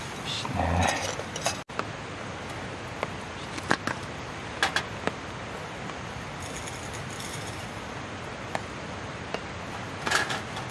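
Scattered light clinks and taps of tableware being handled and set down on a metal mesh camp table, with a fuller clatter about half a second in, over a steady background hiss.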